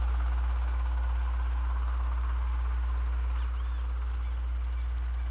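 Steady low hum of a running motor.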